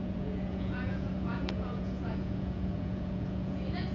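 Steady electrical hum and low rumble inside an EDI Comeng electric train carriage, with one short click about one and a half seconds in.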